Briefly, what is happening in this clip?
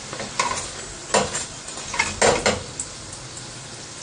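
Metal spatula knocking and scraping against a frying pan while fried rolls are turned and lifted. There are several short clatters.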